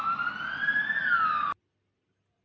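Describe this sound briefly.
Ambulance siren sounding a wail.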